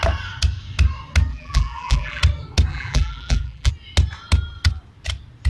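Wooden pestle pounding fresh ginger into a paste in a mortar: a steady run of dull knocks with a low thud, about three strokes a second.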